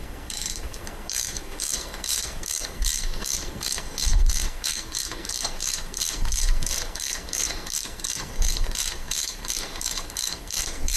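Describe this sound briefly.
Hex driver turning a pump's pressure-relief set screw.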